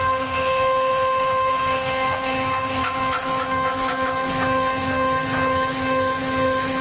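CNC router spindle running with a steady whine while its bit cuts a wooden door panel, with a rough cutting noise underneath.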